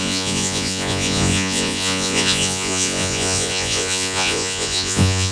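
Running water splashing steadily, like a small aviary fountain or open tap.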